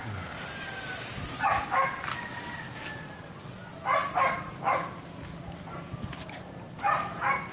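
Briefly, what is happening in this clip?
A dog barking in short barks that come in groups of two or three.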